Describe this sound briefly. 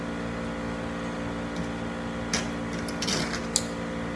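Steady mechanical hum of a room humidifier, with a few faint clicks and taps from a baitcasting rod and reel being handled.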